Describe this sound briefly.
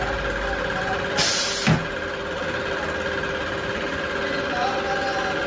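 Pneumatic pillow-packing press working.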